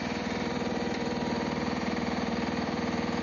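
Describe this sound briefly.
Tigon TE10 HD mini excavator's engine running continuously, its note shifting a few times as the levers work the hydraulics.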